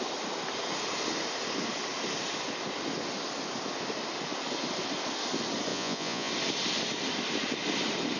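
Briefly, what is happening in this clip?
Airbus A330-200's Rolls-Royce Trent 700 turbofans running at taxi power as the airliner taxis, a steady rushing hiss.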